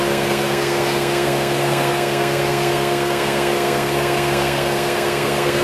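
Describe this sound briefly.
A steady machine hum, several fixed tones over an even hiss, unchanging throughout.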